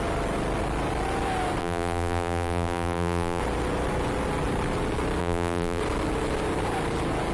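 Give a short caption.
Several 6.5 hp kart engines running at speed together, their pitches rising and falling as the karts accelerate and lift off.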